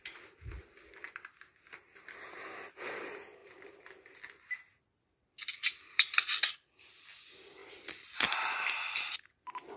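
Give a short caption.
Footsteps scuffing and crunching on a gritty basement floor, with rustling and handling noise.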